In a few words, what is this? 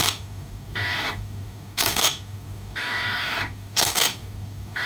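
camera shutter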